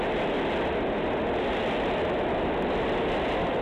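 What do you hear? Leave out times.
R32 New York City subway train pulling into a station: a loud rush and rumble of steel wheels on rail with clicks over the rail joints.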